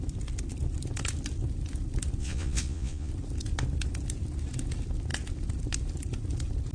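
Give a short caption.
A wooden cooking stick stirring and scraping dry maize flour in a metal sufuria, heard as scattered sharp clicks and crackles over a steady low rumble.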